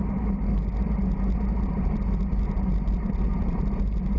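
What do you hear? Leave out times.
Loud, steady wind rumble buffeting the microphone of a handlebar-mounted camera on a road bike ridden at race speed, mixed with tyre noise on the road.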